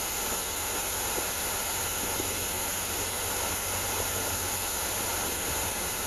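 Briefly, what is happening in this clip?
Steady low rumble and hiss of a car cabin: the car's running noise heard from inside, with no change in level.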